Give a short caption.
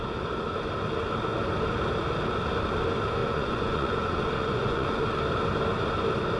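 A vehicle driving on a rain-wet road.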